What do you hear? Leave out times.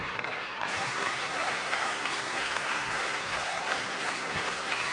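Arena audience applauding steadily, with a few cheers and whistles.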